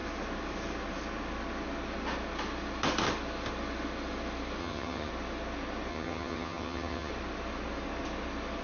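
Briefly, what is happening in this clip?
Steady hum of a kitchen appliance or fan running.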